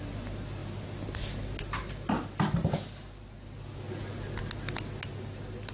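Scattered light taps and clicks, with a quick run of knocks about two and a half seconds in, over a steady low hum.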